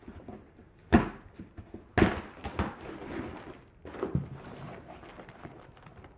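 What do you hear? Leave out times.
Plastic stretch wrap crinkling and tearing as it is pulled off a large cardboard box, in irregular sharp crackles and rustles, with some knocks of the box being tipped and handled.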